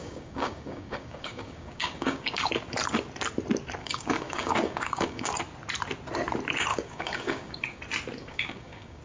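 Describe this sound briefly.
Crunchy chocolate cereal squares in milk being chewed close to the microphone.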